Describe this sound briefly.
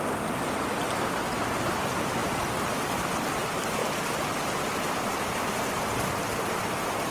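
Shallow stream water flowing and rippling, a steady, even rush of water.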